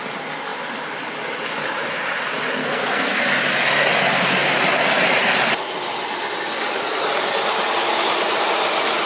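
Model AEC railcar running along model railway track: a steady rushing rattle of motor and wheels that swells as it draws near. The sound changes level abruptly about five and a half seconds in and drops sharply near the end.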